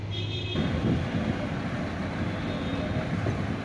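Belt conveyor carrying fly ash, running with a steady mechanical rumble and low hum. There is a brief high-pitched squeal about half a second in.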